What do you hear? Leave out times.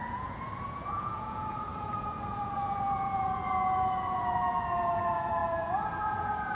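Emergency-vehicle sirens wailing.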